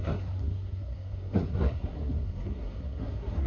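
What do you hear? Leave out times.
Kintetsu electric train heard from inside the driver's cab as it pulls away from a station: a steady low hum.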